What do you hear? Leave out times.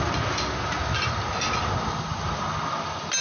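Sharp metallic clinks and taps from a tyre lever working the steel rim and split lock ring of a truck wheel, coming in clusters.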